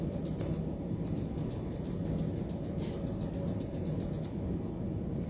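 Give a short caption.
Grooming scissors snipping quickly through a dog's coat, a fast run of light clicks with short pauses, over a steady low hum.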